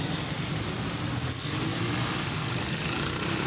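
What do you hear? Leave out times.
Steady low mechanical drone, like a motor or engines running, under a broad even hiss.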